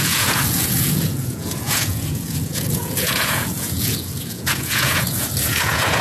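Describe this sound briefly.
Clumps of dry gray gravelly sand crunching as bare hands squeeze and crumble them, with grit trickling back onto the pile. The crunching comes in irregular bouts.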